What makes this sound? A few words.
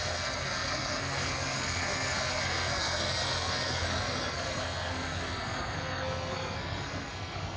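diesel engine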